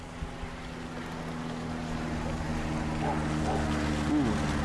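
A steady engine hum with a low, even pitch, growing gradually louder from about a second in, as if drawing nearer.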